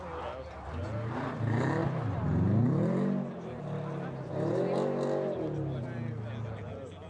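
Rally car engine revving hard as the car slides through a corner on snow, the pitch climbing and dropping twice.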